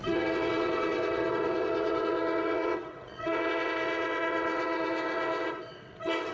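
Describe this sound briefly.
Diesel locomotive air horn from ex-Canadian National FP9 locomotives blowing the grade-crossing signal: two long blasts, a short one and a long one.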